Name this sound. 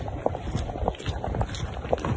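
footsteps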